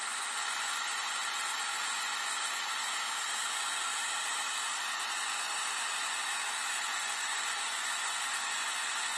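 Heat gun running steadily: a continuous hiss of blowing air with a faint fan whine in it, as it heats a solder-seal heat-shrink butt connector to melt its low-temperature solder.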